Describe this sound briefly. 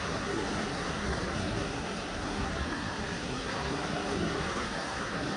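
Muddy flood water rushing fast and turbulently through an open channel: a steady, dense rush of churning water.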